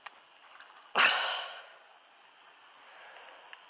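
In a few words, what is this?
breath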